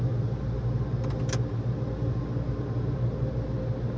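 Steady low rumble and hum heard from inside a car's cabin as the car creeps forward into an automatic car wash bay: the car's engine running at low speed together with the wash equipment. A couple of faint clicks are heard about a second in and near the end.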